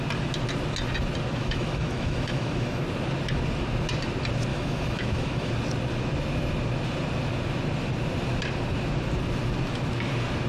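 Steady low background hum, with a few light metallic clicks and taps as a drive-belt tensioner bar and 14 mm socket are worked onto the belt tensioner.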